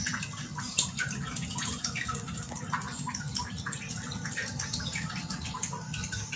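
Steady low room hum with many scattered small clicks and ticks throughout.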